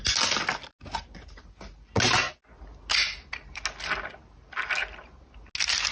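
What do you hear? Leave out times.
A 3D-printed plastic articulated figure being handled, making scattered sharp clicks and cracks as it is peeled off the printer's build sheet and its jointed limbs and head are bent.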